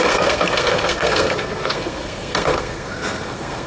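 Domestic sewing machine stitching a seam, its needle mechanism ticking rapidly, then slowing and stopping about two seconds in. A single sharp click follows a little later.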